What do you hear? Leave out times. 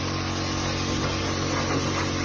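Spray gun hissing as chrome is sprayed on, over a steady electrical hum.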